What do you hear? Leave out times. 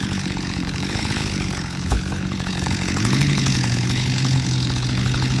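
Chainsaw idling steadily and revving up and down in bursts while cutting branches off a felled birch.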